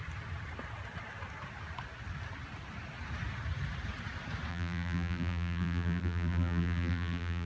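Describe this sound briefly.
Steady rain hissing during a thunderstorm.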